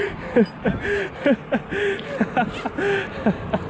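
Laughing kookaburra call: a rapid run of rising-and-falling hooting notes with harsh cackles between them, breaking into quicker staccato notes near the end.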